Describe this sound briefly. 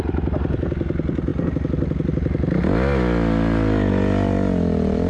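Dirt bike engine running under load as it is ridden.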